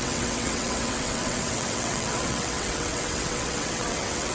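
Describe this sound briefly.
Steady, loud hiss and hum of production machinery and air handling on a tobacco factory floor, an even rushing noise with a low rumble and faint steady machine tones underneath.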